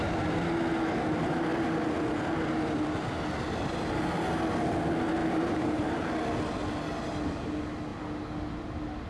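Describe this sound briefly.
JR 117 series electric multiple unit, two sets coupled, passing on the track.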